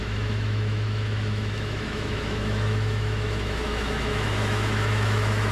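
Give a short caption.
Toro zero-turn mower running steadily under load, its engine droning with the rush of the mower blades mulching dry leaves.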